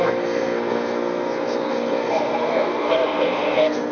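An engine idling steadily, a constant even hum that does not rise or fall, with faint voices over it.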